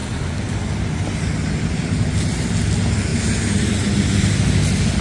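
A vehicle engine running steadily, a low rumble that grows slightly louder over the seconds.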